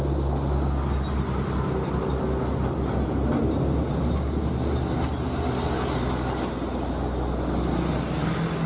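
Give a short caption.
Heavy diesel trucks passing close by on the road, their engines a deep steady drone over tyre and traffic noise.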